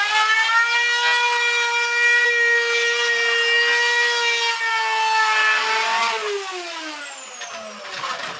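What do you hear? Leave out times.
Handheld electric router switched on.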